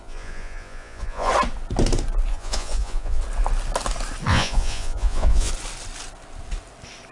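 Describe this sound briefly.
A cardboard trading-card box being handled and opened by hand: irregular rustling, crinkling and tearing of the wrapping and cardboard, foil card packs being pulled out and handled, and a few knocks as things are set down.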